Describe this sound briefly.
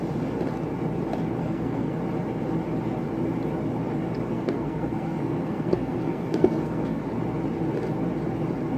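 A person quietly chewing pizza with occasional small mouth clicks, over a steady low background hum.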